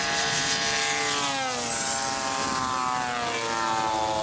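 Two radio-controlled model propeller warbirds flying past in formation, engines droning steadily. The engine pitch falls twice as first one plane and then the other goes by.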